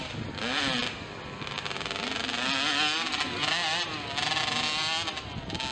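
Small mini-motocross dirt bike engines revving hard, their pitch repeatedly rising and falling with throttle and gear changes through the turns.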